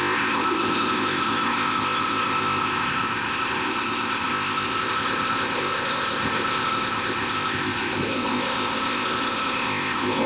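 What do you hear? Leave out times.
A Toolmex TUR 560 M engine lathe running under power, its geared drive giving a steady mechanical whine with a high fixed tone. Several times the pitch glides up or down as the drive speeds up or slows, and a few sharp clunks come as levers are shifted.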